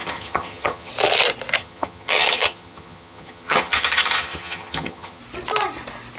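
Plastic BeanBoozled jelly bean container being handled, with jelly beans rattling inside in short bursts and one sharp click about three seconds in, followed by a brief rattle and a few lighter clicks.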